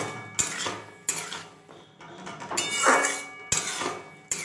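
A flat metal spatula scraping and clinking against a metal kadai while stirring thick tomato-tamarind chutney. There are several uneven strokes, with the loudest, a short metallic ring, about three seconds in.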